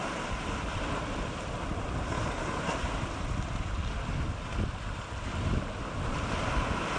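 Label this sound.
ocean waves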